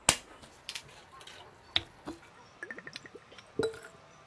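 Gin poured from a glass bottle into a steel jigger and tipped into a highball glass over lime wedges: scattered clicks and clinks of glass and metal, a short trickle of liquid and a quick run of small ticks about three seconds in.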